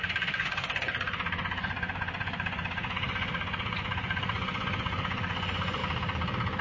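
Powertrac Euro 50 tractor's diesel engine running steadily under load while it drives a 2-metre rotavator tilling the soil.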